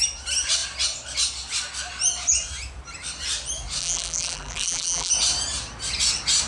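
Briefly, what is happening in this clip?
A feeding flock of small green parrots chattering in an umbrella tree: dense, rapid high-pitched chirps and screeches that come in bursts with short lulls between them.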